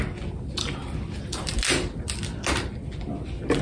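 King crab leg shell being cracked and snapped apart by hand: a series of sharp cracks, the loudest about two seconds in.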